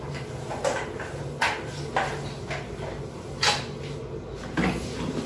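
Scrubbing at a toilet bowl with a long-handled brush: brief scrapes and knocks at irregular intervals, roughly one a second, over a steady low hum. A louder rush of noise comes in near the end.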